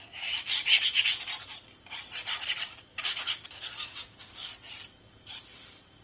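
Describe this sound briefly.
Cardstock rubbing and scratching in irregular spells as a craft glue bottle's tip is drawn across it and the paper pieces are handled and pressed flat, with one short sharp click late on.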